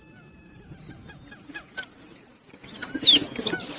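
A quiet hall with faint, distant voices from the audience calling out answers, a little louder near the end.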